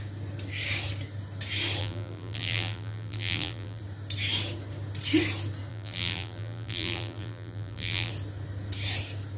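A metal vegetable peeler scraping down a raw carrot, taking off strips of peel in repeated strokes, a little more than one stroke a second.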